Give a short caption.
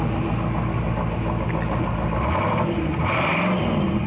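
1953 Oldsmobile Super 88's 303 cubic inch V8 idling steadily through its exhaust.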